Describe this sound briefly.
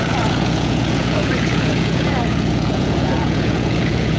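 Hawker Fury II's Bristol Centaurus XVII, an 18-cylinder sleeve-valve radial engine, running at taxiing power: a steady low drone with propeller noise.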